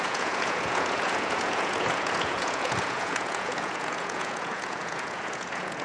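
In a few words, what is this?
audience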